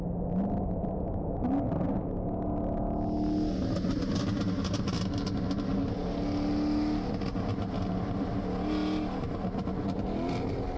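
Modified C7 Corvette Grand Sport's V8 exhaust under hard acceleration alongside: the engine note climbs in pitch about half a second in, is at its loudest through the middle, then eases near the end.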